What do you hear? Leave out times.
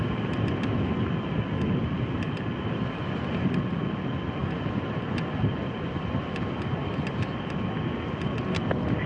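Steady rushing noise at the pad of a fuelled Soyuz rocket as oxygen vapour vents from its side, with a faint steady tone and scattered small clicks.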